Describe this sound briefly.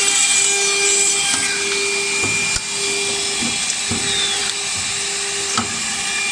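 Automatic drilling and screw-tapping machine for wooden brush handles running: a steady motor hum and whine with clicks and knocks from its pneumatic mechanism.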